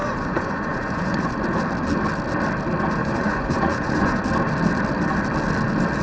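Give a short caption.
Steady wind rush and road noise on the microphone of a camera mounted on a road bicycle riding at speed.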